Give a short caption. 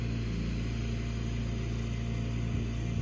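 An engine running steadily at idle: an even low hum with a faint regular pulse in its tone.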